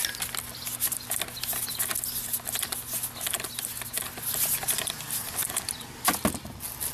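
Screwdriver clicking and scraping on a small screw on a fog light's mounting bracket, with scattered light handling clicks and two louder knocks about six seconds in. A steady low hum runs underneath.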